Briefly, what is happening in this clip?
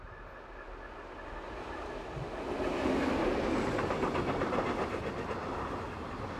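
Freight train passing close by: the rumble builds as the locomotive approaches.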